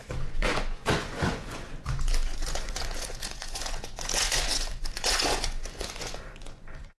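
Foil wrapper of a football card pack crinkling and tearing as it is opened by hand, in irregular crackles. The sound cuts off abruptly near the end.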